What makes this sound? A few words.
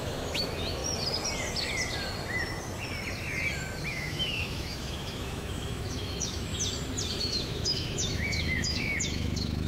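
bird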